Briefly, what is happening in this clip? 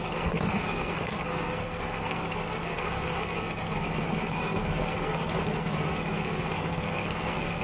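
A steady machine-like hum with a few short clicks and knocks.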